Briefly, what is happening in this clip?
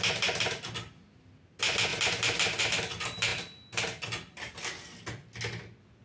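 Olivetti Studio 46 manual typewriter being typed on.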